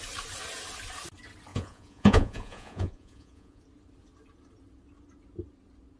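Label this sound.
kitchen sink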